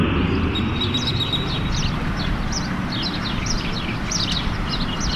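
Outdoor ambience: small birds chirping many short, falling notes over a steady low rumble. An aircraft whoosh fades out at the very start.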